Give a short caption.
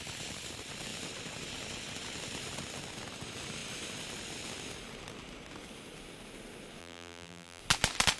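Black Cat 1.21 Gigawatts firework burning as it throws up crackling sparks.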